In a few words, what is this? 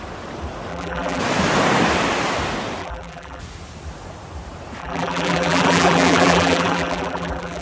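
ocean waves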